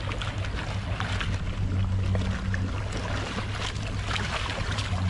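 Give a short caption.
Water splashing and churning as a large Mekong catfish thrashes and is lifted out of shallow lake water, with a hose outlet churning the water beside it. A steady low hum runs underneath.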